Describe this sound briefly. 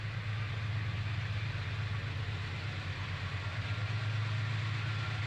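Diesel freight locomotives running as they pull a train of tank cars toward the listener, with black exhaust smoke showing the engines working. Their engines give a deep, steady drone with a fast throb.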